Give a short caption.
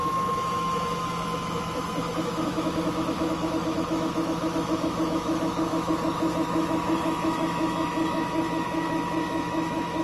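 JICCODA 10-watt diode laser engraver running a line-and-fill job on sheet metal: a steady motor whine and hum.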